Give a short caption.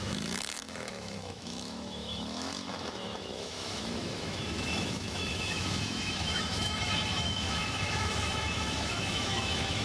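A large group of Harley-Davidson V-twin motorcycles running together at slow parade pace, with a steady low engine drone. Horns sound several times over it.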